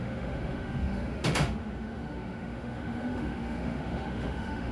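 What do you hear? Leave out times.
JR East E217-series commuter train from inside a motor car.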